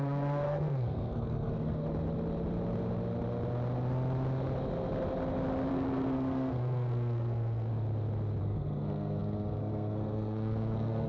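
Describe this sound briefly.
Motorcycle engine under way.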